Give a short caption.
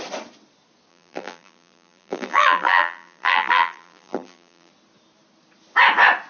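A border terrier barks at a broom lying on the ground, giving about a dozen sharp barks in irregular bursts of one or two.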